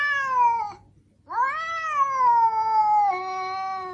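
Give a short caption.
Tabby house cat yowling in two long drawn-out meows.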